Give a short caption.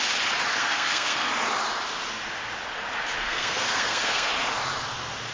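Several cars passing one after another on a flooded freeway, their tyres spraying through water on the road.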